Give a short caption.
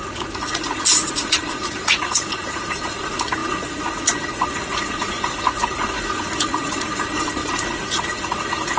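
Close-up wet eating sounds of crab: lips smacking and sucking on the meat, with scattered sharp clicks.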